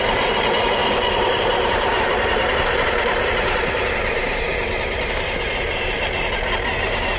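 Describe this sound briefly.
WPL D12 RC truck's brushed electric motor and gearbox whirring steadily as it drives, the pitch drifting slightly up and down.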